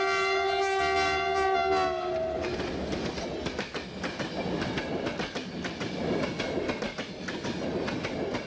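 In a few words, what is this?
train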